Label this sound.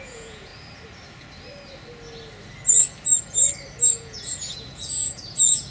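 wren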